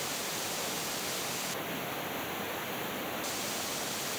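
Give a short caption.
Wensley Beck in spate pouring over a waterfall into a churning pool: a loud, steady rush of water.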